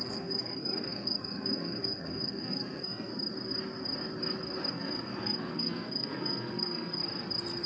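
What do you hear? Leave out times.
Insects trilling steadily at one high pitch over a low rumbling background, with faint scattered ticks.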